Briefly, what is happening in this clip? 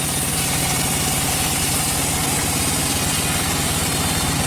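Large vertical band sawmill running steadily, its drive and spinning blade giving an even mechanical drone.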